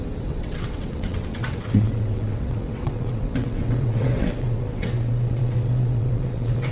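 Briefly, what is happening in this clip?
Irregular light clicks and taps, much like keyboard typing.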